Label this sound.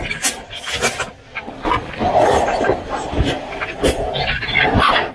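footsteps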